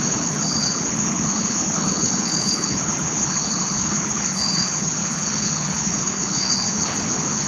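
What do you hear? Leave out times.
Insects calling in the woods.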